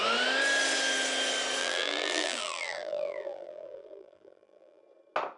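Miter saw motor spinning up and cutting a block off a spruce 4x4, then switched off about two seconds in and winding down with a falling whine. A single sharp knock near the end.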